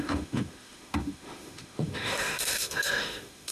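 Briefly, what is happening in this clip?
Handling noise: scattered light clicks and taps.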